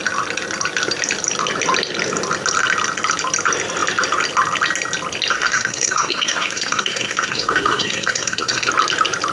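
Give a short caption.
Brewed coffee trickling from a flannel drip filter into a ceramic mug: a thin stream with a continual patter of fine drips.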